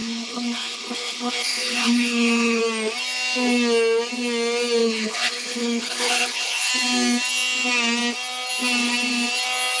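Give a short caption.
Corded oscillating multi-tool cutting a square hole in a plastic water butt lid: a steady high-pitched buzz that sags and wavers in pitch as the blade bites into the plastic.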